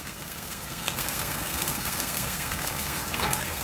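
Arbi gosht (taro-and-mutton curry) simmering in a pot on medium heat: a steady bubbling with a few soft pops.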